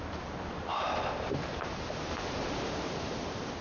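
A steady outdoor night hiss. About a second in comes a short breathy rush, then a few faint clicks and clothing rustles as a person settles back against a car.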